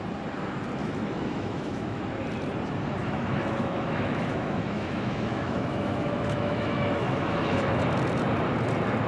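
Jet airliner's engines roaring steadily, growing slowly louder, with a faint whining tone over the noise.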